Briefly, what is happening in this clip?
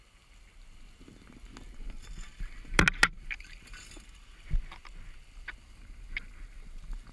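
Underwater ambience heard through a camera housing.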